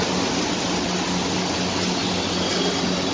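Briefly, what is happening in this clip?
Steady rushing noise with a constant low hum.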